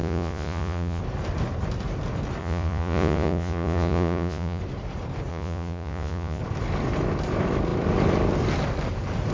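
Motorhome on the move at low speed: a steady rumble of engine and road noise that swells a little a few times.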